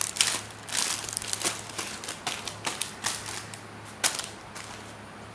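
Plastic bag rustling and crackling as it is handled, in irregular clicks and crinkles, over a steady low hum.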